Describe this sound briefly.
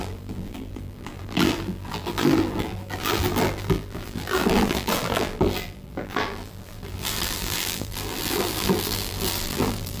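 Cardboard box being opened and its contents handled.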